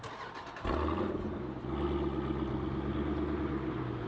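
Jeep Grand Cherokee SRT's 6.4-litre HEMI V8, fitted with a Corsa cat-back exhaust, starting from cold: it fires about a second in and settles into a steady idle.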